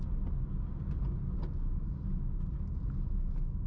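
Steady low engine and road rumble heard inside the cabin of a Honda car with a manual gearbox as it is driven slowly.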